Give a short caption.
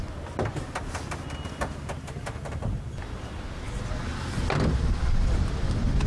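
Clicks and knocks from a Toyota Innova's doors and interior being handled.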